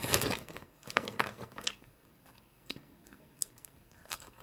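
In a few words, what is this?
crisps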